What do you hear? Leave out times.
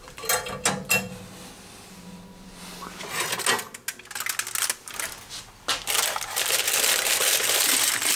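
Aluminium foil crinkling and rustling as it is unwrapped from coated two-stroke engine casings, with small clicks and knocks of the metal parts on the workbench.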